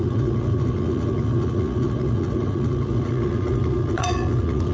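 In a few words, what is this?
pottery wheel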